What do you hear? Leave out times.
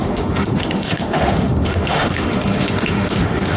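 Wet squelching and smacking of hands rubbing a thick marinade paste into a raw leg of lamb and turning it on a metal baking tray, with scattered short sharp slaps.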